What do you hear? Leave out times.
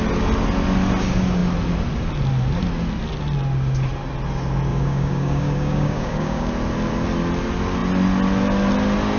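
Seat Leon race car engine under hard load, heard from inside the car.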